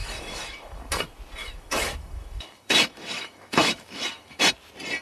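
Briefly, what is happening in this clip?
Rope hauled through an old block-and-tackle pulley.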